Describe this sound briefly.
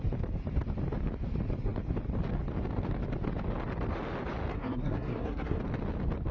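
Wind buffeting the microphone on the roof of a moving vehicle: a steady, loud rushing noise.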